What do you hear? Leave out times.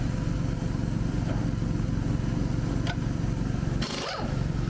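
Pneumatic impact wrench firing several short bursts on a trailer wheel's lug nuts, over a steady engine drone.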